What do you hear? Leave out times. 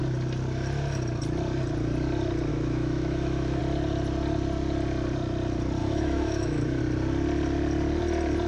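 A 2003 Yamaha XT225's single-cylinder four-stroke engine running while the motorcycle is ridden.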